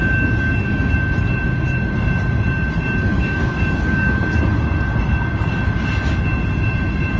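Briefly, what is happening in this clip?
Intermodal freight train's flatcars loaded with truck trailers rolling past: a steady rumble and rattle of wheels on rail.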